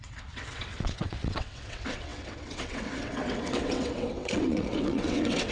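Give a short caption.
BRIO wooden toy train with its wagons pushed by hand along wooden track: wheels rolling, with scattered clicks and knocks.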